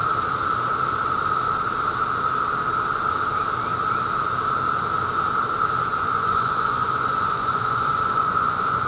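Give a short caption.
Chorus of Brood X periodical cicadas: a steady, unbroken high-pitched drone from many insects calling at once, with a fainter, wavering higher buzz above it.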